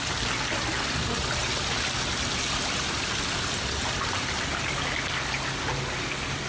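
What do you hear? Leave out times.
Steady rushing and trickling of running water.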